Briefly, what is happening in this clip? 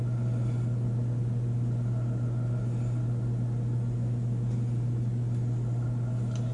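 Steady low mechanical hum, unchanging, with no other sound standing out.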